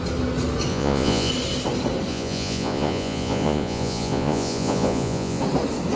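BVG H-series U-Bahn train pulling out of an underground station and picking up speed: a steady rumble of the passing carriages with irregular clicks of the wheels over the rail joints and a brief high wheel squeal about a second in.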